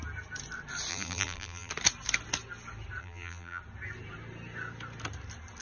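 Paper notebook pages being handled and turned: a run of crackling clicks and rustles in the first half, the loudest about two seconds in, over a steady low hum.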